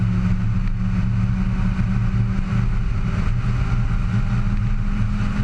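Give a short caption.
Abarth 500 EVO2 hillclimb car's engine running hard at speed, recorded onboard.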